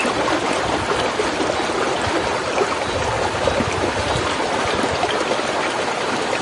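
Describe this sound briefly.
Steady rush of running water from a small stream, even and unbroken.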